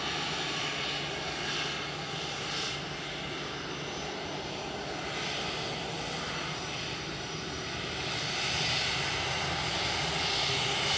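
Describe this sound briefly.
Airbus A321-231 airliner's twin IAE V2500 turbofan engines running as it taxis onto the runway.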